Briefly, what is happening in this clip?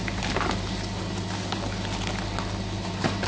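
Clear plastic shrink-wrap being pinched, torn and peeled off a ready-meal tray by hand, crinkling with many sharp, irregular crackles.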